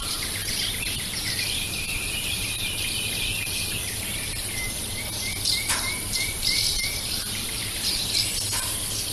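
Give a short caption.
Many songbirds chirping and trilling over a steady high hiss.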